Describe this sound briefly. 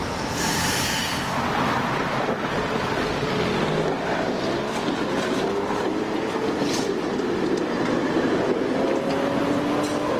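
Streetcar running along steel rails.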